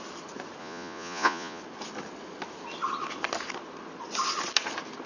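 Paper rustling as textbook pages are turned, in a few short bursts, with a sharp click about a second in.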